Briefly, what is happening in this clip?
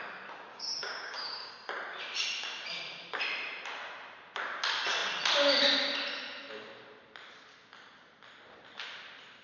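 A table tennis ball clicks back and forth between paddles and table, each sharp hit echoing briefly. There are two rallies of quick strikes.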